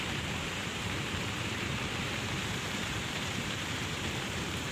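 Muddy flash-flood torrent rushing past buildings: a steady, loud wash of water noise with no break or single crash.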